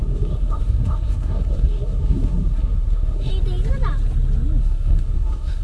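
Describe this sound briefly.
Steady low rumble of a car's engine and tyres heard from inside the cabin while driving on a narrow road.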